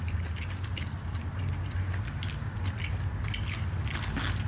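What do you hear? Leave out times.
Close-miked eating sounds: a person sucking in and chewing soft chow mein noodles, with many small wet mouth clicks.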